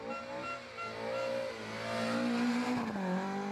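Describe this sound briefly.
Rally car engines revving hard, the pitch climbing and dropping again and again through gear changes and lifts. The sound comes as several passes cut one after another, each ending in a sudden break.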